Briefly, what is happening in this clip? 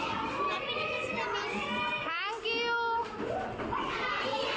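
A roomful of children shouting and chattering over one another.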